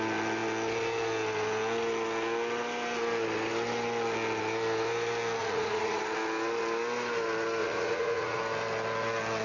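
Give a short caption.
Gasoline two-stroke engine of a large RC aerobatic airplane running steadily at high throttle while the plane hangs on its propeller, the pitch wavering slightly.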